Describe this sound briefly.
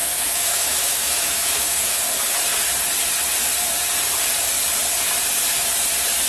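Kitchen tap running steadily, its stream from a faucet-mounted filter pouring into a sink full of water and chopped collard greens.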